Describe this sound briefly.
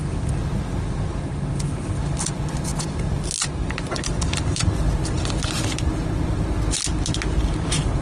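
An iPhone 12 mini box's packaging being handled and unwrapped.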